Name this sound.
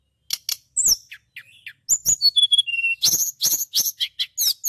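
flycatcher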